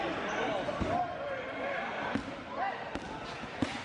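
Dodgeballs smacking onto a hardwood gym floor and into players: several sharp hits, the loudest just before the end, over players' shouts and calls in a large gym hall.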